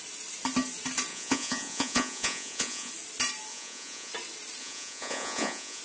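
Steel ladle stirring chicken and masala in a metal cooking pot, clinking against the pot about a dozen times in the first three and a half seconds and scraping once near the end, over a steady sizzle of the masala frying in the oil.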